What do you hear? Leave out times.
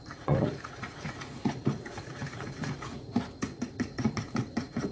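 Metal spoon whisking a thin flour-and-water batter in a plastic bowl: fast, rhythmic clicking and scraping in spells.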